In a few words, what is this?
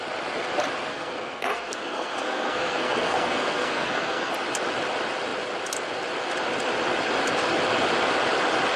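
pliers and wire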